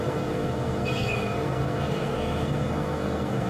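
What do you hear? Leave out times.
Steady mechanical hum with several held tones, broken by a few faint clicks.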